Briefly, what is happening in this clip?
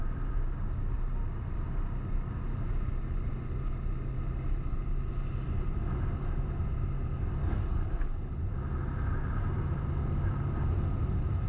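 Bajaj Dominar 400's single-cylinder engine running steadily under way.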